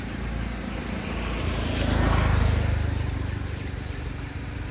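A motor vehicle passing by on the road, its engine and tyre noise swelling to a peak about two and a half seconds in and then fading away.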